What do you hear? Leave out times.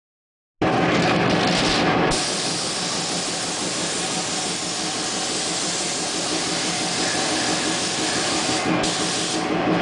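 Steady rushing hiss of air, the kind heard in an automotive paint booth.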